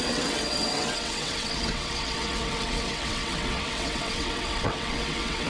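Sliding table saw running steadily with its dust extraction, ripping a strip off an ash board, with a held whine over even noise. A single sharp click about four and a half seconds in.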